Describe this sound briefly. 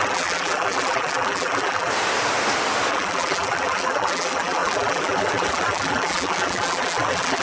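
Big ocean surf breaking and churning in whitewater, heard as a steady, even rush of noise with no single crash standing out.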